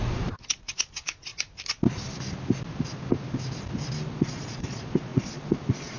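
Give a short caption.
Chisel-tip markers writing on a whiteboard.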